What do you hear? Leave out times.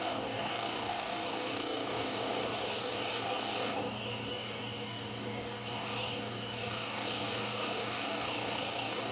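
A turning gouge cutting green arbutus on a running wood lathe: a continuous scraping, shaving sound over the steady hum of the lathe motor. The cutting eases off briefly a few times as the tool is lifted or moved.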